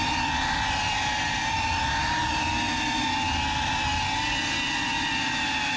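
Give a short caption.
Small FPV quadcopter's electric motors and propellers whining steadily as it flies.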